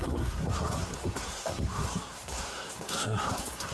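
Footsteps going down wet stone steps, a string of hard, uneven knocks, with rain falling around them.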